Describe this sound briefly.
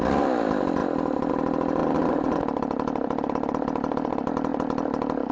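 Two-stroke engine of a Stihl MS270 chainsaw, freshly ported in the lower transfers and just re-tuned at the carburetor, idling steadily.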